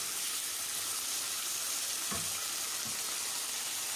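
Diced chicken with red onion and tomato sizzling steadily in a pan cooked without oil, stirred with a wooden spoon, with a few short soft knocks.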